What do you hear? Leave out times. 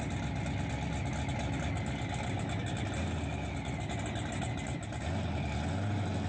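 Dodge Dart drag car's engine running with an uneven, lumpy idle.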